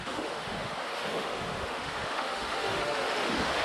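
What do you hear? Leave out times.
Rushing river rapids, a steady loud churn of whitewater with wind buffeting the camera microphone.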